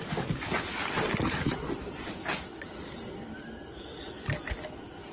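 Packaging being handled as a heated-grip kit box is opened: a few light knocks and clicks with soft rustling between them, the loudest about one and a half seconds in.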